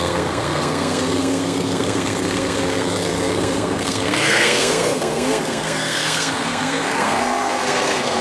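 Pro street mid-1950s Chevrolet Bel Air drag car's engine running at the starting line, then launching about four and a half seconds in with a burst of tyre noise, its engine rising in pitch as it pulls away down the strip.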